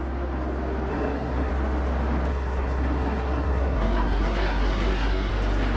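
Heavy earth-moving and gravel-processing machinery running: a dense, steady rumble and rattle with a low drone that shifts pitch twice.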